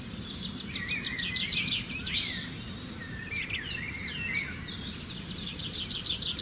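Several birds chirping and singing, with rapid trills and quick downward-sweeping calls, over a steady low background noise.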